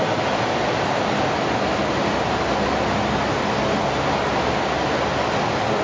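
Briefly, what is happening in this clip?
Loud, steady rushing, hissing noise from the fountain show's water and fog effects as the set sinks, like rushing water.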